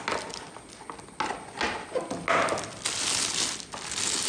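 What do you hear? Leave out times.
Clear plastic packaging crinkling and rustling, along with a cardboard box being handled, as a knife sharpener is unwrapped.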